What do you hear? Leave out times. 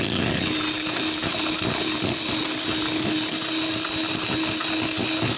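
Electric mixer running steadily with a constant motor whine, its beaters rattling through a butter, sugar and sour cream cake batter.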